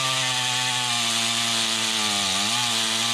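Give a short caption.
Stihl two-stroke chainsaw cutting through a cherry stump at high revs under load. The engine speed dips briefly several times as the chain bites into the wood.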